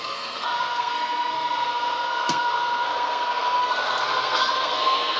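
Simulated Class 67 diesel locomotive sound from an ESU LokSound decoder, played through the small speaker of a Hornby OO-gauge model: steady engine noise with a whine that comes in about a second in and rises slightly in pitch.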